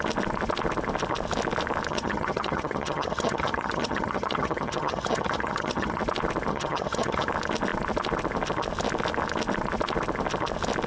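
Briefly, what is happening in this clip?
Water boiling in a pot: a steady, dense bubbling that does not change.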